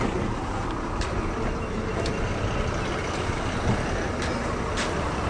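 Diesel bus engines running at a busy bus stand, a steady low rumble with a few faint clicks on top.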